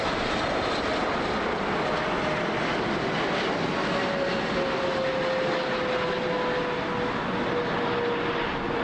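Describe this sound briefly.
Boeing 777-300ER jetliner passing low on landing approach: a steady jet rush from its GE90-115B turbofans.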